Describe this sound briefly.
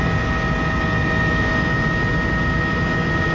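Tour helicopter's turbine engine and rotor running steadily, heard from inside the cabin.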